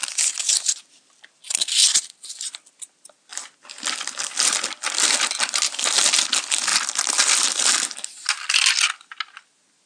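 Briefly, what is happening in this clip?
Plastic Plarail toy train cars (yellow Seibu 9000 series) being handled.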